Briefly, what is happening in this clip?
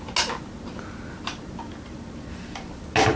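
Scattered sharp clicks and light knocks of a 2011 Mac Mini's aluminium case and internal parts being handled and pressed together during reassembly.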